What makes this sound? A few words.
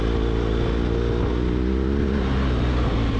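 motorcycle engine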